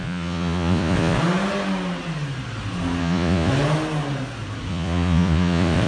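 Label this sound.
car burnout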